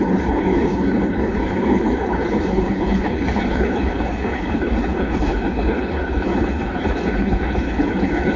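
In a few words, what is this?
freight train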